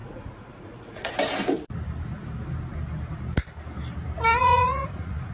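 A brief scuffling noise, then a single sharp click from a pet-food can's pull-tab beside a dozing cat, and about a second later the cat meows once, a short call under a second long.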